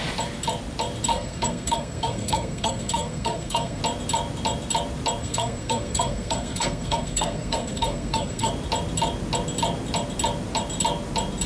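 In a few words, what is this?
clock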